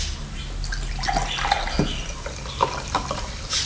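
Kombucha poured from a glass bottle into a tall drinking glass: liquid splashing and glugging in irregular gurgles as the glass fills, mostly from about a second in.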